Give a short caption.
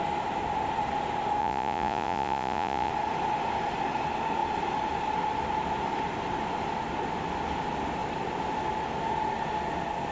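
Kawasaki Heavy Industries C151 metro train running at speed, heard inside a motor car: a strong steady traction-motor whine over the rumble of wheels on rail.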